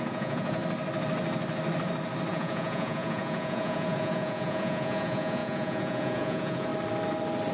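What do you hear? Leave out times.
Agricultural spray helicopter's engine and rotor running steadily in flight, heard from inside the cabin: a loud, even drone with a steady whine on top.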